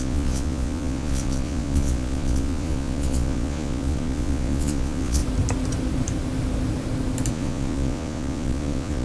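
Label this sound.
computer keyboard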